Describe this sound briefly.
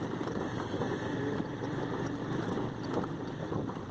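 Motorcycle engine running as the bike is ridden along, heard from the rider's seat.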